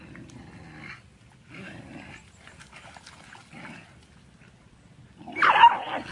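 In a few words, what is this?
dog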